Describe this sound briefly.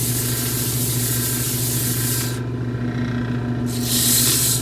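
Wood lathe motor running with a steady hum while sandpaper is held against the spinning wooden handle of a Yankee screwdriver. The sanding hiss stops and starts again several times as the paper is lifted off and pressed back on, taking off the worn old finish.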